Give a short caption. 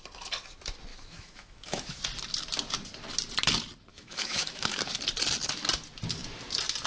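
Blue painter's tape being peeled off freshly painted tractor parts.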